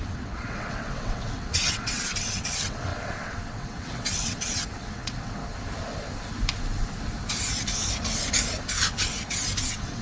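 Paint being sprayed in short hissing bursts: a cluster of quick passes about one and a half seconds in, a couple more about four seconds in, and a longer run of rapid bursts from about eight seconds to nearly eleven.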